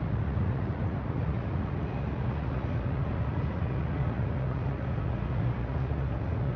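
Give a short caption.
Harbour ambience: a steady low engine drone from boat traffic on the water.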